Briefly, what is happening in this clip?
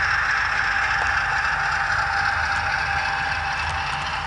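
Model trains running past on the track, their wheels and motors making a steady rolling clatter. Under it runs the continuous diesel-engine sound of a DCC sound-fitted model of the DP2 prototype diesel locomotive.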